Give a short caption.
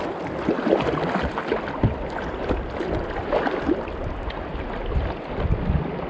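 Moving river water rushing and splashing around a kayak hull, with frequent short, sharp splashes and knocks from paddling.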